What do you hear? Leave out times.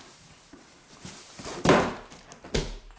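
Cardboard box and fabric carry bag rustling and scraping as the bag is pulled out of the box.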